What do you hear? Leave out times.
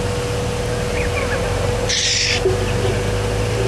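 Two short, raspy, hissing animal calls.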